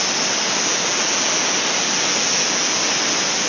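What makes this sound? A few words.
wind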